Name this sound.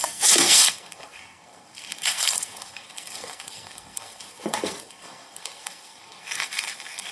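balloon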